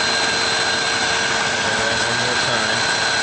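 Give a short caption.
Hoover WindTunnel 3 High Performance upright vacuum cleaner running steadily: a loud, even rush of air with a steady high motor whine.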